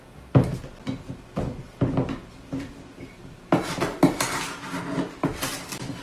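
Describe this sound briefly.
Plastic storage bin and its lid being handled: a few sharp knocks and clatters as the bin is set down and the lid comes off.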